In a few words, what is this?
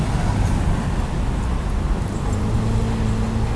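vehicle engine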